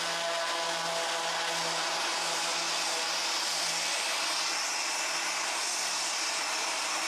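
Twin-engine turboprop aircraft running its engines at high power as it starts its takeoff roll: a loud, steady engine and propeller drone with a low pulsing tone, and a higher whine that comes in about halfway through.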